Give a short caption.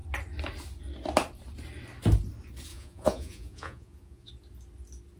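A few faint, separate clicks and taps of handling in a quiet room.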